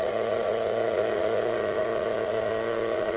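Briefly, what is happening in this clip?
Dremel Moto-Shop scroll saw switching on and running steadily with an even motor hum, its blade cutting thin 5 mm plywood.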